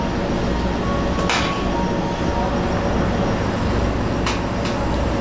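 Steady low rumble of kitchen background noise, with a few sharp clicks or knocks: one about one and a half seconds in and two more past the middle.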